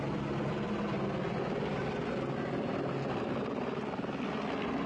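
Helicopter flying low overhead, its rotor and engine noise loud and steady.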